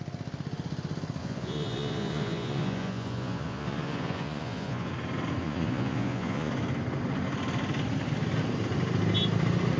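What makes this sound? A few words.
engine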